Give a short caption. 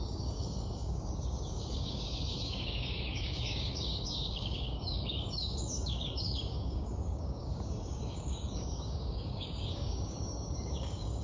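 Woodland songbirds singing: many short chirps and trills overlapping throughout, over a steady low background rush.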